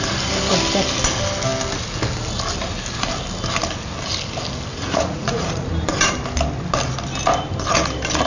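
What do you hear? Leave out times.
Flat metal spatula stirring and scraping grated apple frying in ghee and sugar in a nonstick pan over a low flame.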